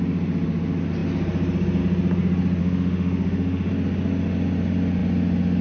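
A large machine running steadily: a continuous low hum with a fast, even pulsing beat.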